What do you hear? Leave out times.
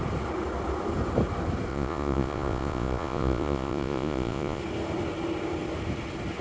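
Steady rumble of a cargo ship under way, its machinery droning on one constant tone over the rush of churning wake water.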